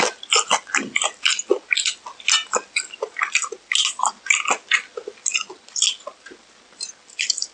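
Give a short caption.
Biting and chewing crispy-coated McDonald's fried chicken.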